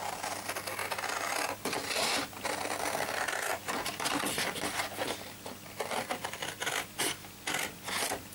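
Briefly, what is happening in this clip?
Full-size scissors cutting through cardstock.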